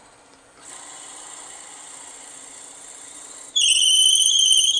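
Drill bit boring into kingwood spinning on a wood lathe: a faint steady whirr, then about four seconds in a loud, high squeal for nearly two seconds, rising slightly in pitch. The squeal is the bit rubbing in the hole, which kingwood quickly clogs and can make run hot.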